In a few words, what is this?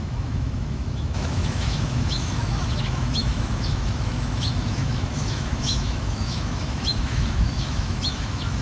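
rooster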